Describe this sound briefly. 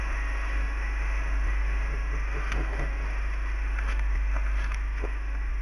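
Steady rushing ride noise of a San Francisco cable car, taken on a GoPro: wind rumble on the microphone and the car running on its tracks, with a few scattered clicks and clunks.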